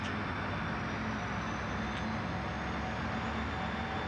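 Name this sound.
diesel locomotive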